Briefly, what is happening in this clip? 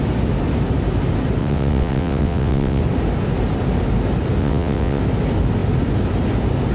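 A small waterfall cascading over boulders into a foaming pool: a steady, unbroken rush of white water.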